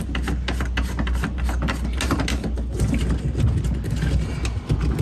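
Scattered plastic clicks and ticks from handling a yellow shore-power cord and its twist-lock plug at the boat's shore-power inlet, with two sharper clicks about two seconds in, over a steady low hum.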